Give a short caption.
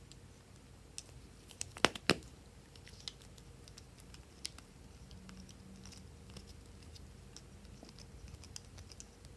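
Plastic glue sticks and their caps being handled, giving small plastic clicks and taps.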